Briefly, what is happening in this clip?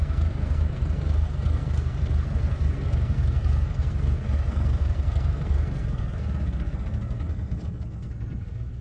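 Tractor diesel engine running steadily.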